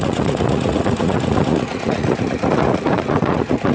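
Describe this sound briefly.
Engine of a motorised river ferry boat running while under way: a loud, uneven chugging.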